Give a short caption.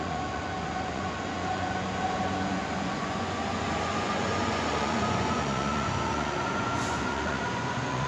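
A pair of Class 66 diesel locomotives moving slowly past, their EMD two-stroke V12 engines running with a low rumble.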